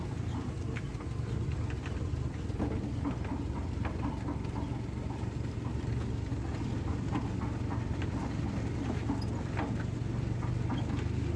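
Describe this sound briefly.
A towed homemade concrete mixer rattling and clattering over an asphalt road, over the steady low drone of the towing vehicle and its tyres.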